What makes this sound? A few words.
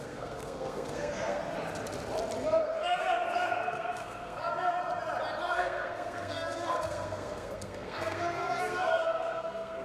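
whistle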